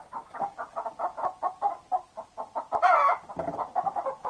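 Chickens clucking in rapid alarm, short calls at about four or five a second, with one louder squawk about three seconds in. It is the flock's reaction to a fox raiding the pen.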